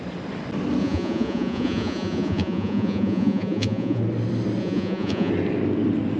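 Riding noise on an e-bike: a steady rumble of tyres and wind with a low hum, louder from about half a second in, and a few faint ticks.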